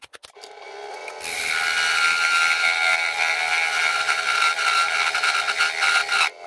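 Wood lathe spinning up, then a turning tool cutting into the spinning cherry burl, a loud steady shaving noise with a steady whine that stops suddenly about six and a half seconds in.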